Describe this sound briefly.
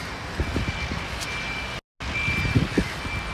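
A vehicle horn sounds on a busy city street: a short toot.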